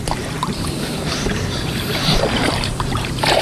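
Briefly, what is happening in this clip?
Shallow seawater sloshing and splashing as someone moves through it.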